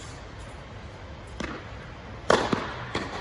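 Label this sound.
tennis ball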